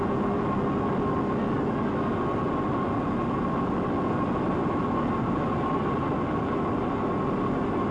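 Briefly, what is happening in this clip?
A steady, loud mechanical din of heavy locomotive-shop machinery with a constant hum running through it, heard on an old film soundtrack.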